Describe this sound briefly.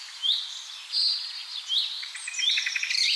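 Small birds chirping and trilling in a busy, continuous chorus of high, quick notes.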